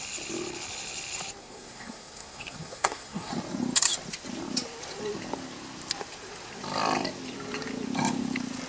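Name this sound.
lion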